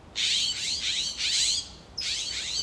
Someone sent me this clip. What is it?
Soundscapes > Nature
Bluebirds & amp; evening breeze , this is a sound that jays make while protecting their nest, most likely our cat Ru is somewhere near .